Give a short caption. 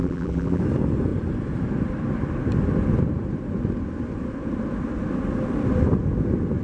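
Twin-engine widebody jet airliner's engines heard as a steady low rumble across the airfield, mixed with wind on the microphone.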